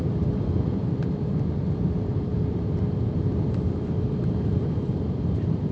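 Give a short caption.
Steady engine and airflow noise inside an airliner cabin during the descent.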